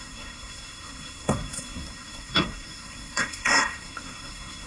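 Kitchen utensils knocking and scraping against a bowl and an aluminium cooking pot of thick mutton korma, four short sharp knocks starting about one and a half seconds in.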